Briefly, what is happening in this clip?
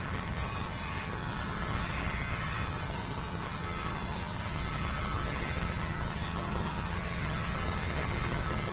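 A small electric motor buzzing steadily.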